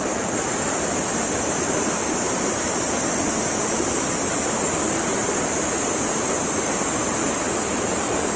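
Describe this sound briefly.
Steady rush of a stream flowing over rock, an unbroken noise with a constant high hiss above it.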